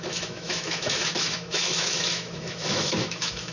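Kitchen rummaging during a search for a bag of shredded cheese: a few knocks and clatters with soft rustling between them, as doors and containers are moved. The loudest knocks come right at the start and again about two and a half seconds in.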